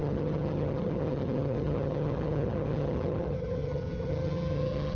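Aircraft engine running steadily: a constant droning tone over a dense rushing noise, the pitch rising slightly near the end.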